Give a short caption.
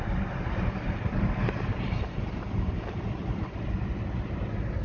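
Car driving on a country road, heard from inside the cabin: a steady low rumble of engine and tyres.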